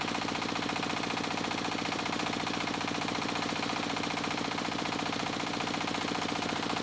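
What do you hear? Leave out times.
Single-cylinder horizontal diesel engine running steadily under load, driving a small rice huller by V-belts as paddy is fed through it. The sound is loud and even throughout.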